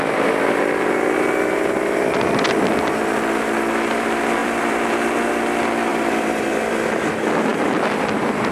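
A Kawasaki Ninja 250 motorcycle's engine running under way at fairly steady revs, its note rising slightly and easing off, under heavy wind noise on the onboard microphone.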